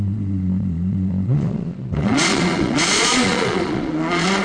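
Lexus LFA's 4.8-litre V10 idling steadily, then blipped three times in quick succession about one and a half seconds in, its pitch rising and falling with each rev. Loud.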